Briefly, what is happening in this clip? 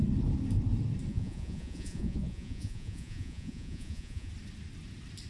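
Thunderstorm: heavy rain pouring down.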